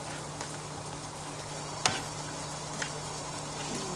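A cooking utensil stirring and turning greens in a stainless saucepan, with a few light clicks of the utensil against the pan, the loudest about two seconds in. Under it a steady faint hiss and a low hum.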